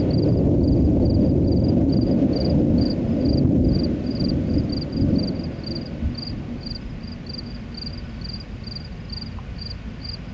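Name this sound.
thunder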